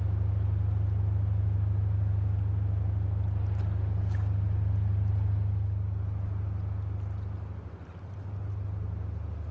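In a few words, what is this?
tugboat engine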